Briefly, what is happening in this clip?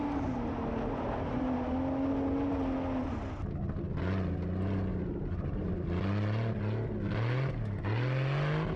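Turbocharged Nissan RB20DET inline-six in a 240SX revving hard under load, its pitch climbing and falling with throttle and gear changes.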